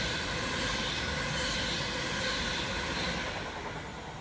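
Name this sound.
train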